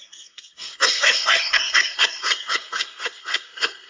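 A person laughing hard: a quick, high-pitched ha-ha-ha run at about four or five laughs a second. It is faint at first, pauses briefly, then comes loud from about a second in.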